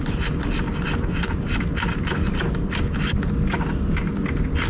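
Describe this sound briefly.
Electrical wire being pushed and pulled through a grommet into a boat's bilge: many small scattered clicks, scrapes and rustles of cable handling over a steady low hum.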